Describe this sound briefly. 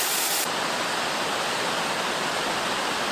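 Steady rush of water falling at a waterfall.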